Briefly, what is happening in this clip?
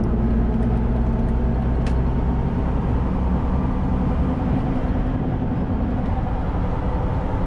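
Cabin noise of a Jeep Wrangler TJ cruising at highway speed on aggressive Super Swamper TrXus M/T mud-terrain tires, heard from inside with the windows up. A steady drone of tire hum, road noise and the 4.0-litre straight-six engine.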